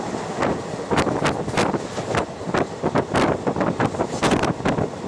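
Passenger train running at speed, heard from an open coach doorway: a steady rush of wind and running noise, with wind buffeting the microphone in frequent sharp, irregular crackles.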